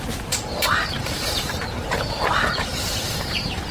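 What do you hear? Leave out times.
Short bird-like calls and chirps scattered through a steady background.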